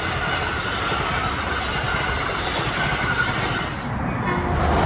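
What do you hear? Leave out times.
An Amtrak Northeast Regional's passenger cars run past on a farther track with a steady rushing rumble of wheels on rail.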